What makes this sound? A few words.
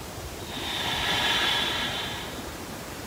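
breathing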